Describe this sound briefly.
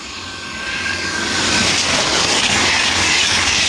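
TGV Duplex double-deck high-speed train approaching and passing at speed.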